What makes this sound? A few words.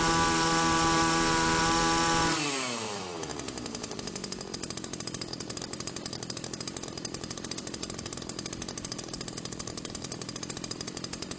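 brush cutter engine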